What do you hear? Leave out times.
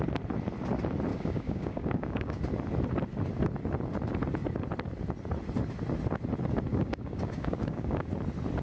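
Rush of air buffeting the microphone at the open window of a moving passenger train, with steady rumble and many sharp clicks and knocks from the coach and its wheels on the rails.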